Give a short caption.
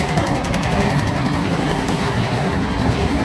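A passing river tour boat's engine running with a low steady hum, over a wash of water lapping against the stone embankment.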